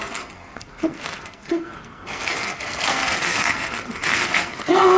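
Tissue paper rustling and crinkling as a tissue-wrapped package is handled and opened, starting about two seconds in and running steadily until a voice comes in near the end.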